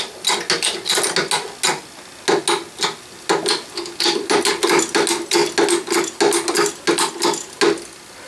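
Small 2-ton hydraulic bottle jack pumped by its short handle, about three clicks a second with a faint squeak on some strokes, as it raises a heavy lathe chuck hanging from a chain hook. The clicking stops about seven and a half seconds in, once the chuck is lifted.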